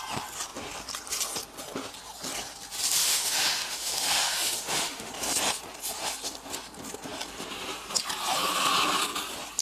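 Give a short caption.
Freezer frost and ice being scraped up and bitten, heard close-up as a continuous run of irregular crunching and scraping crackles.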